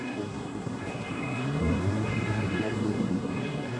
Boulogne-sur-Mer, Quai de l'Europe - BsM, Quai de l'Europe
Unloading a cargo vessel. Zoom H2.
15 April 2009, 21:06